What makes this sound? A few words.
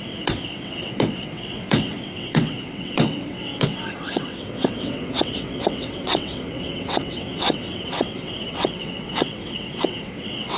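knife chopping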